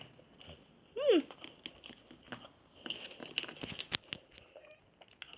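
Light crinkling and small sharp clicks from hands handling pieces of a chocolate egg, busiest from about three to four and a half seconds in. About a second in there is a short falling voice sound.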